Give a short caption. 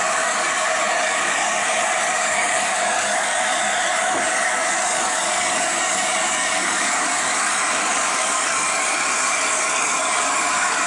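Steady loud hiss of steam escaping from the LNER A4 Pacific steam locomotive Sir Nigel Gresley as it stands.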